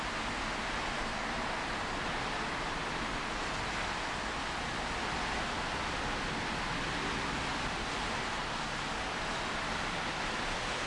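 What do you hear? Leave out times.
Airbus A340-300's four jet engines at takeoff thrust: a steady roar with a faint whine that drifts slightly in pitch.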